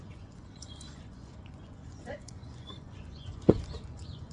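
A single short, loud dog bark about three-quarters of the way through, over a faint steady background; a smaller short sound comes a little over a second before it.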